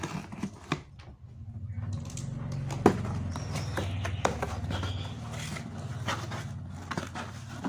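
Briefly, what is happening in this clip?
Utility knife scraping and cutting through packing tape on a cardboard box, with scattered clicks and scratches. Later, the box is opened and shredded paper filler rustles steadily as hands dig through it.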